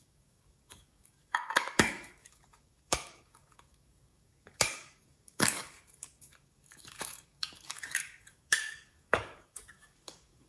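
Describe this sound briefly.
Slime being squeezed out of small plastic tubs and pressed and kneaded into a bowl of mixed slime.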